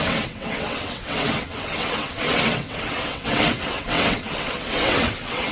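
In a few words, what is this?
carpet rake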